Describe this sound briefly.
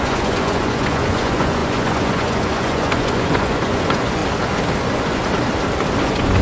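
Steady rain falling on leaves: a dense, even patter with many scattered individual drops.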